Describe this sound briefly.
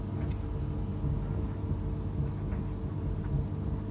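Bosch Serie 6 front-loading washing machine spinning its drum at speed on a spin-only cycle set to 1400 rpm. The motor and drum make a steady hum.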